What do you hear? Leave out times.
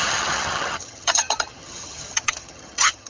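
A ring-pull food tin being opened by hand.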